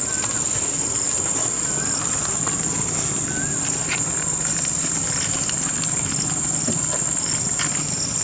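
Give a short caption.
Insects droning in one steady high-pitched tone.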